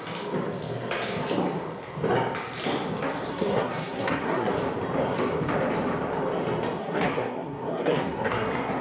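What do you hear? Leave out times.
Hand-cranked Star metal meat grinder crushing raw carrots: a continuous grinding crunch with irregular sharp clicks and knocks as the crank turns.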